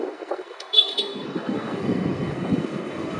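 Distant city traffic with a short, high toot of a car horn about a second in.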